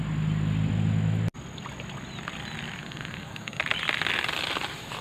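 A low steady motor hum for about a second and a half, cut off abruptly. Then water splashing and trickling with many small ticks, loudest around three and a half to four and a half seconds in.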